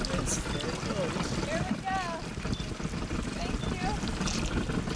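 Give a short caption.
Steady low rumble of a boat and wind on the microphone, with indistinct voices of people aboard talking.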